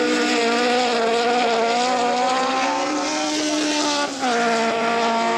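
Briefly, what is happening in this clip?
Lowered VW Beetle autocross cars racing on dirt, their engines revving hard.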